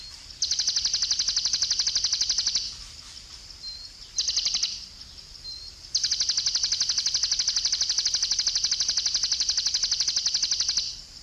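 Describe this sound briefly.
Tropical forest birds and insects: a steady high insect drone under rapid trills and chirps.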